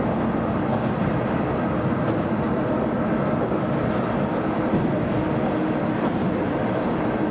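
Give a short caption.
Kanto Railway KiHa 350 diesel railcar under way, heard from inside its cab: a steady running noise of the diesel engine and the wheels clicking over the rails.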